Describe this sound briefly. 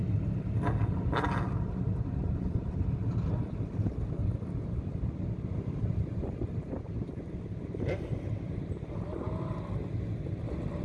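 Several race car engines idling together on the grid, a steady low rumble with wind buffeting the microphone.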